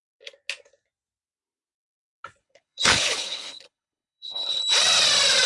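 Cordless drill/driver driving a wood screw: a few small handling clicks, then a short burst of the motor's high whine about three seconds in, and a longer run from about four and a half seconds in.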